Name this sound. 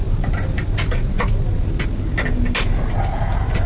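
chisel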